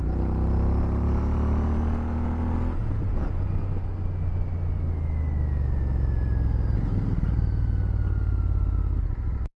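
Royal Enfield Interceptor 650's parallel-twin engine, heard from on board the moving motorcycle. The revs climb for about three seconds, then drop, and the engine settles into steady running. The sound cuts off suddenly near the end.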